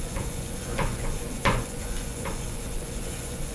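Four or so light clicks and taps of a metal wire clothes-drying rack as a kitten shifts and settles on its shelf, the loudest a little before halfway in.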